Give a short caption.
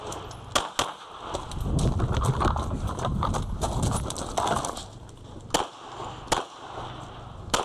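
Springfield XD(M) semi-automatic pistol fired rapidly, shots often coming in quick pairs, about fifteen in all. Between the strings of fire there is scuffling movement noise as the shooter moves between positions.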